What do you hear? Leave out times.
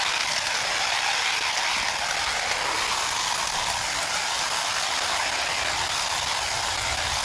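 Clippings and leaves rustle as they are gathered by hand off the lawn.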